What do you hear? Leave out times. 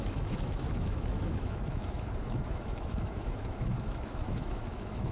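Car driving on a wet, slushy road, heard from inside the cabin: a steady tyre hiss on the wet pavement under a low engine hum.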